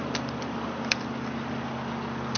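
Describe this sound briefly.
Blue jay pecking at seed and peanuts on a wooden feeder platform: a string of sharp, irregular taps and cracks.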